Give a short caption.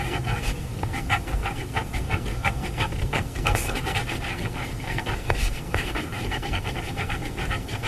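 A fountain pen's medium steel nib (TWSBI ECO) scratching across paper in quick runs of strokes, with brief pauses between them.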